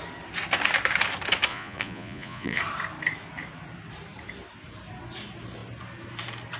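Light metallic clicks and rattles of a scooter's CVT front pulley parts being handled and fitted by hand: a quick run of clicks about half a second to two seconds in, another around three seconds, and a few sharper clicks near the end.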